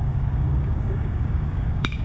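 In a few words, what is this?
baseball bat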